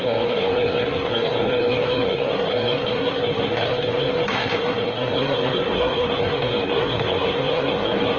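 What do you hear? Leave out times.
Common-rail injector test bench running a Bosch diesel injector in a high-pressure delivery test: a steady motor and pump hum with the injector ticking rapidly and evenly as it fires.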